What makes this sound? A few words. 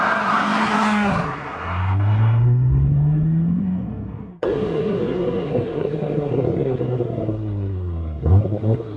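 car exhaust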